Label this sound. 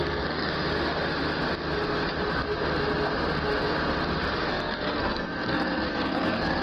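car engine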